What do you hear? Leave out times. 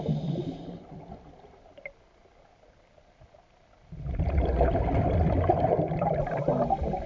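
A scuba diver's exhaled breath bubbling out of the regulator, heard underwater.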